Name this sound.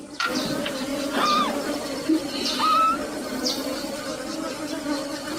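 insects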